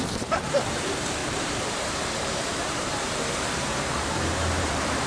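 Steady rush of water pouring into a canal lock through the sluices of its upper gates as the chamber fills. A brief low hum joins about four seconds in.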